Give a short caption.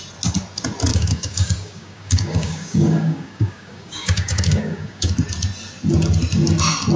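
Typing on a computer keyboard: keystrokes come in several short runs with brief pauses between them.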